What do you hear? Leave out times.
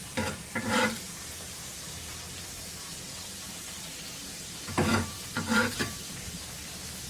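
Pork steak sizzling on a hot clay grilling plate.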